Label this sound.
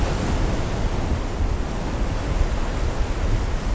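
ocean waves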